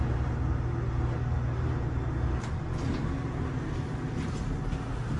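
Street traffic: a nearby motor vehicle's engine running with a steady low drone, and a few faint clicks about two and a half seconds in.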